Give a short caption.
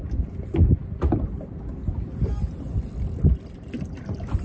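Wind buffeting the microphone on an open boat, with small waves knocking against the hull in irregular low thumps.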